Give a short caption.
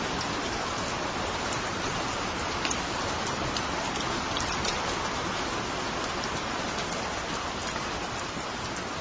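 Steady rain falling: an even hiss dotted with scattered sharp ticks of single drops.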